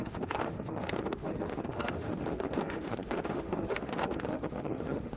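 Wind buffeting the microphone on a small boat under way over choppy sea, with irregular slaps of water against the hull.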